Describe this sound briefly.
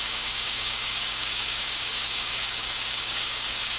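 Compressed air blasting from a shop duster blow gun fed by a DeWalt 6-gallon pancake compressor: a loud, steady hiss.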